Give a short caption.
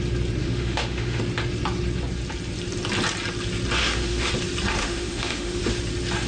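Diced ham with chopped green onions and thyme sizzling in bacon grease in a skillet.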